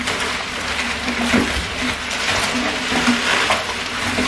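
Clear plastic bubble-wrap packaging crinkling and rustling as it is pulled out of cardboard shipping boxes, with scattered crackles throughout.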